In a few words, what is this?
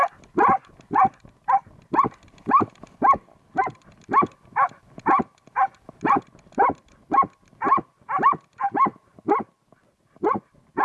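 dog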